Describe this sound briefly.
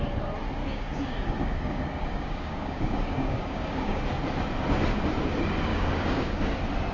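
Interior of a JR E217-series motor car gathering speed: the Mitsubishi IGBT inverter and MT68 traction motors give a whine that slowly rises in pitch.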